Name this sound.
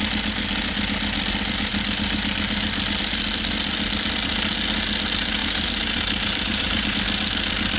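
motorcycle engine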